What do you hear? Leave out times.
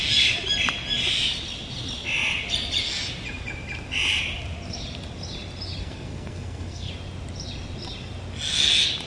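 Birds chirping and calling.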